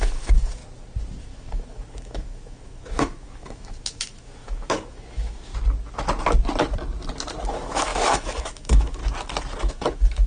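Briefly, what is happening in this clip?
Plastic shrink-wrap being torn and crinkled off cardboard trading-card boxes.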